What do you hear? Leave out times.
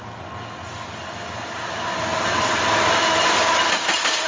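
Union Pacific freight locomotive's five-chime Nathan K5HL air horn.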